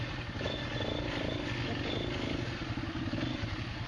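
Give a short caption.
Quad bike engine running with a steady low note as the quad crawls over rocks and roots.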